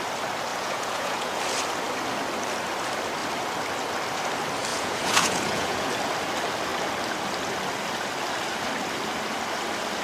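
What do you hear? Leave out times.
Steady rush of river water flowing below a stone railway viaduct, with four short, sharp clicks spread through it.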